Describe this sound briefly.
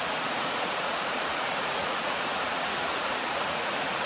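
Steady rush of a rocky stream flowing over rocks, with a few faint clicks.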